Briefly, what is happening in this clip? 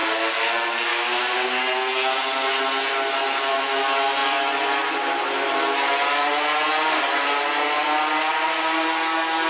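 Honda RC213V MotoGP bike's 1000cc V4 engine running in the pit garage at a steady high idle.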